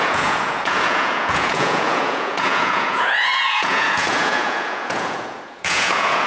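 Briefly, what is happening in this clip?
Electric guitars, some still plugged in by their cables, being smashed against the floor again and again.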